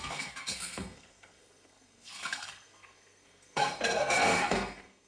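Metal saucepan clattering and clinking against a stainless-steel kitchen sink while pasta is drained. The sound comes in three bursts, and the last, about four seconds in, is the loudest and longest.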